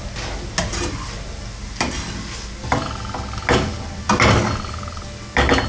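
Spatula stirring and scraping chopped parotta and chicken in a non-stick frying pan: several sharp knocks and scrapes against the pan, the loudest nearly four and a half seconds in, over a steady low hum.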